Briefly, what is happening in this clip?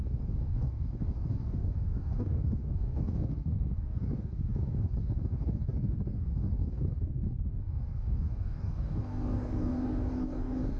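BMW R1150GS's boxer twin engine running while riding, under heavy wind noise on the microphone.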